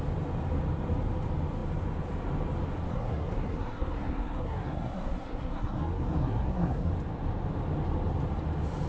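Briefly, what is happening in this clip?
Steady road and engine rumble heard from inside a Honda car's cabin while it drives along a highway.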